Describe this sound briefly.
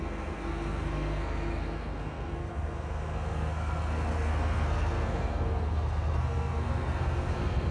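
A convoy of fire trucks driving past one after another, their heavy engines and tyres making a steady low rumble. Short horn toots sound now and then.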